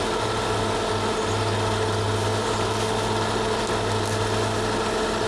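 Outsunny 12-volt compressor fridge-freezer running, a steady low hum from its compressor.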